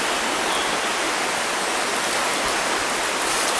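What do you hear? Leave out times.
Steady rushing of flowing stream water.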